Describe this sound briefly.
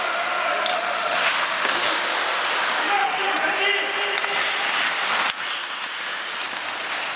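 Ice hockey play in an indoor rink: skates scraping on the ice as a steady hiss, with sharp clacks of sticks and puck against the boards. Players' shouts, several held calls, are spread through it, with echo from the hall.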